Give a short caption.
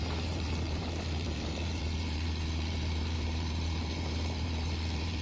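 Fishing boat's engine running steadily under way, a loud, constant low drone with no change in speed, over a steady rush of water along the hull.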